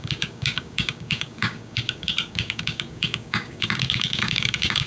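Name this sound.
mechanical keyboard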